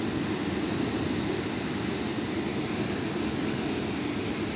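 Steady, unbroken rush of a fast-flowing river.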